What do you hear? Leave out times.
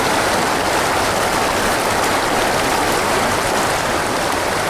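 Small rocky mountain stream running over stones in shallow riffles.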